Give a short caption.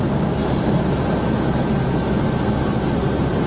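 Military transport aircraft engines running, heard from the open rear cargo ramp, with a strong steady high whine over the engine noise.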